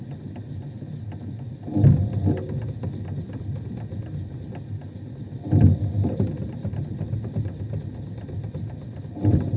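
Hitachi SF-160KJS top-load washing machine's drive running from underneath: motor, V-belt and gearbox pulley turning with a fast, steady clicking rattle, and a louder surge about every four seconds, three times. The machine has a loud noise at the end of spin, which the repairer suspects comes from the clutch/gear assembly slipping down so that steel rubs against the aluminium housing.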